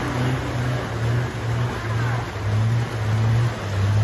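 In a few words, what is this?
truck engine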